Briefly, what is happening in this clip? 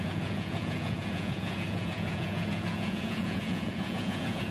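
ALCO diesel locomotive (Indian Railways WDG3A) with its 16-cylinder ALCO 251 engine running steadily, growing gradually louder.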